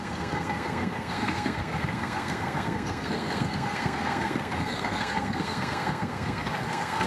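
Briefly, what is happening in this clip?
Komatsu crawler bulldozer working, its diesel engine running steadily under the clatter of its steel tracks, with a faint high-pitched squeal.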